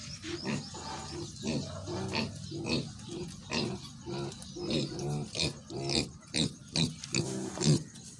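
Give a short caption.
Young domestic pigs grunting in short, quick, irregular grunts while rooting in the dirt.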